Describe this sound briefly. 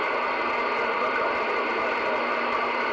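Loud, steady static hissing from a CB radio's speaker while the channel is open on a weak long-distance skip signal.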